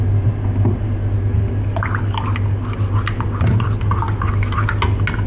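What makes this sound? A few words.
spoon stirring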